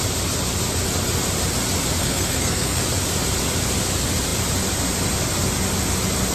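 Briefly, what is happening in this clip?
Shelled corn pouring from a grain cart's unloading auger into a semi trailer: a loud, steady rushing hiss over a low rumble of the unloading machinery.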